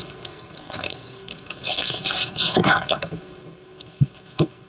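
Paper sheets and cards being taken out and handled, rustling, with a few light taps and clicks; the longest rustle comes about two seconds in.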